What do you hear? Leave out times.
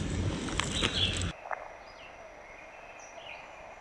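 Birds chirping in short, repeated falling calls over steady outdoor noise, with a few handling clicks and rustles.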